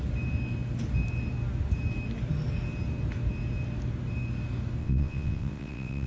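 A vehicle's reversing alarm beeping on one high pitch, a little more than once a second, over the low steady rumble of an engine. There is a dull thump about five seconds in.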